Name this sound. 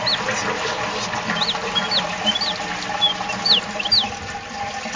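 toilet flush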